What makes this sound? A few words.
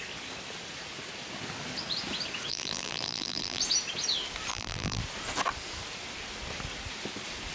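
bird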